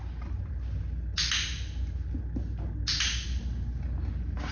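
Two sharp double clicks about a second and a half apart, each with a brief echo off the walls of a bare garage.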